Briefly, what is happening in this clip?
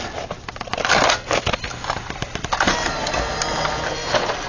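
Cassette tape and its plastic case being handled: sharp plastic clicks.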